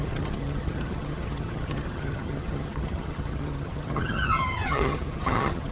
fallen tree, Piramida, Slovenia - creaking tree, umbrella